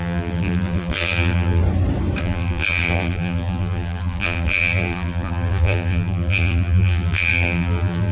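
Sharp, ringing metal clinks of a steel spanner on the pulley nut of a washing machine spin-dryer motor's shaft as the nut is tightened and counter-held: about eight clinks at irregular intervals.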